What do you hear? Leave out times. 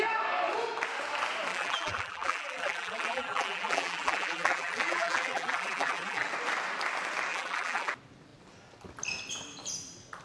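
Table tennis ball clicking off bats and table during a rally.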